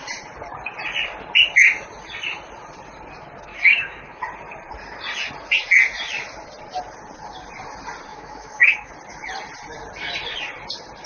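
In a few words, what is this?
bulbul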